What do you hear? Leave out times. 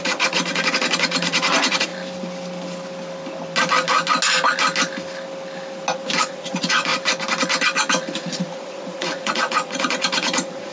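A palette knife scraping dense chalk-and-glue ground across a canvas, in short scrapes with pauses between.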